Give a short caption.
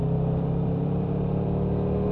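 Triumph Tiger 1200's three-cylinder engine and exhaust heard from the rider's seat while riding.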